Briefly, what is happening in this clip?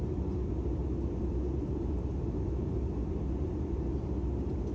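Steady low rumble of a jet airliner's cabin in flight, heard from inside the cabin.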